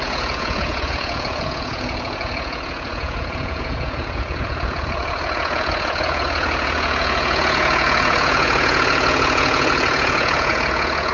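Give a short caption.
A 2007 Sterling heavy truck's diesel engine idling steadily.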